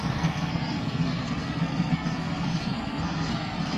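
New Holland 8070 combine harvester running steadily while harvesting rice: a continuous engine and machinery drone with no change in pace.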